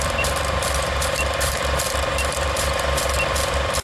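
Old film projector running: a steady rhythmic low clatter with film crackle and a hum, and a short faint high beep once a second, as for a countdown leader. It cuts off suddenly at the end.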